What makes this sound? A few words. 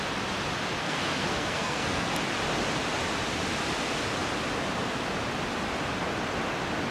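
ocean surf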